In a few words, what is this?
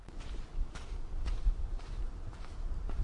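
footsteps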